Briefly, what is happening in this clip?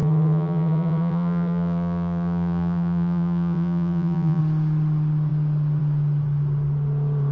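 Mk2 Golf GTI's big-turbo 1.8T four-cylinder engine running on the road. The engine note climbs in pitch and drops back several times as the car accelerates and shifts.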